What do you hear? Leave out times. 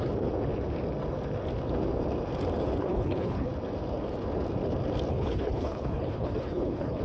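Bicycle on the move: a steady low rumble of tyres and air on the microphone, with scattered light clicks and rattles from the bike.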